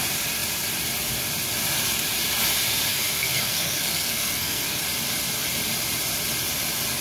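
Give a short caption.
Tomato slices sizzling steadily as they fry in a pan.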